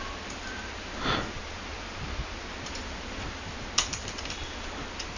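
A few scattered computer keyboard keystrokes, with a quick run of several about four seconds in, over a faint steady hiss.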